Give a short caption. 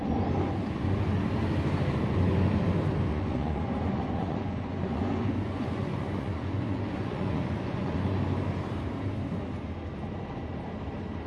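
Interior sound of a 2011 NABI 40-SFW transit bus with a Cummins ISL9 diesel engine, running steadily under way.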